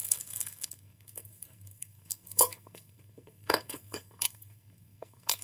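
Light crinkling at the start, then about five sharp clicks and clinks as stainless steel chopsticks are set into a steel bowl and a cup-ramen cup is handled on a wooden table. One clink near the middle rings briefly like metal.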